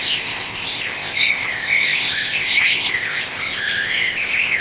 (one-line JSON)
{"title": "Goetheallee, Bad Berka, Deutschland - Dawn Chorus #8", "date": "2020-05-20 05:13:00", "description": "*Recording technique: AB\nThis is one of a compilation of field recordings conducted at Dawn in May 2020 in a German spa and wellness city of Bad Berka for the Citizen Science and Arts project \"Dawn Chorus\". Bad Berka is situated in the south of Weimar region in the state of Thuringia.\nThe Citizen Science and Arts Platform #DawnChorus is a project by BIOTOPIA (Bavaria’s new museum of life sciences and environment) and the Nantesbuch Foundation based in the Bavarian foothills of the Alps.\nRecording and monitoring gear: Zoom F4 Field Recorder, RODE M5 MP, AKG K 240 MkII / Beyerdynamic DT 1990 PRO.", "latitude": "50.90", "longitude": "11.29", "altitude": "274", "timezone": "Europe/Berlin"}